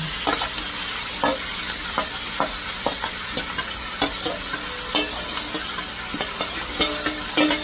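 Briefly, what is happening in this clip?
Oil sizzling in a frying pan as shredded chicken is dropped onto sautéed onion and garlic, with repeated sharp clinks of a metal spoon against a stainless steel bowl as the chicken is scraped out.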